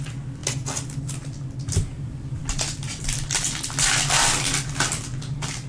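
A Topps Chrome Match Attax card pack's wrapper being torn open and crinkled by hand, in a run of sharp crackles that are loudest about four seconds in. A faint steady low hum runs underneath.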